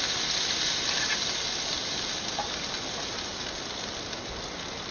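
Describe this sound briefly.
Butter sizzling as it melts in a skillet that has probably got a little too warm, stirred with a fork.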